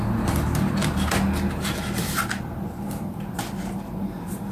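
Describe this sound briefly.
Cardboard smartphone packaging being handled: a box sliding out of its sleeve and rubbing against the table, with rustling and a few sharp taps and clicks.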